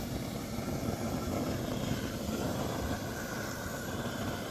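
Handheld gas torch burning steadily, a continuous low rushing flame noise, as it is passed over an earthbag wall to burn off the outer sack fabric.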